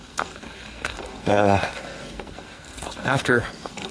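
A man's voice, hesitating: a drawn-out "uh" about one and a half seconds in, then two short syllables a little after three seconds, with quiet between.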